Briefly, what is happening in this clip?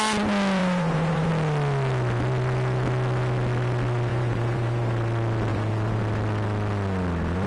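Subaru Impreza STI's turbocharged boxer four heard through an A.R.T. titanium exhaust, from right beside the tailpipes while driving.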